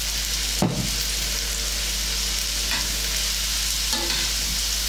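Onion and grated carrot sizzling in oil in a frying pan, with a spoon stirring and knocking against the pan a few times, loudest about a second in.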